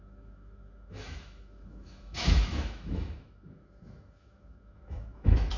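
Knocks and thumps of a folding stepladder being stowed in an under-stairs cupboard: a lighter knock, then two loud thumps about three seconds apart.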